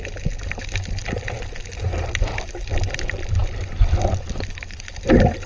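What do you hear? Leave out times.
Water rushing and sloshing around a camera underwater as a diver swims along a reef, with a low rumble and scattered short rushes.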